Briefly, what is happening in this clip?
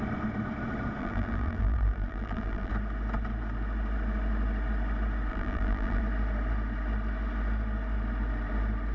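Honda CBR600RR's inline-four engine running at low speed in traffic.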